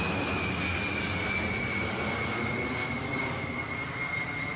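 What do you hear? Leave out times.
Large multi-engine jet aircraft flying low overhead.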